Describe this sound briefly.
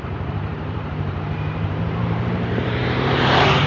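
Motor scooter engine running while riding along a road.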